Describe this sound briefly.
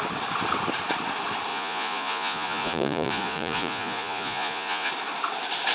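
Passenger train coaches rolling away, their wheels clattering in irregular knocks over rail joints and pointwork.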